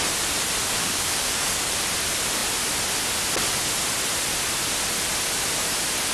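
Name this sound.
static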